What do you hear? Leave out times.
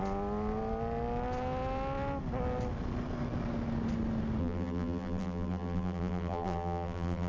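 Suzuki GSX-R sportbike engine idling.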